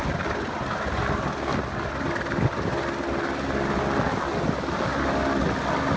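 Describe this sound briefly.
Helicopter coming in to land: the steady beat of the main rotor with engine whine, growing louder as it approaches and descends.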